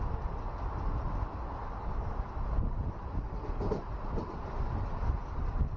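Passenger train running at speed, heard from an open coach doorway: a steady rumble of the wheels on the track, with a couple of sharp clicks about three and a half seconds in.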